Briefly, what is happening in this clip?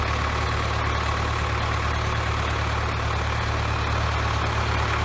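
Four-cylinder diesel engine of a Tiger Special 6600 tractor idling steadily.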